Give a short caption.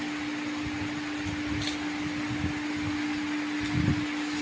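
Steady mechanical hum with a constant low-pitched tone and an even hiss.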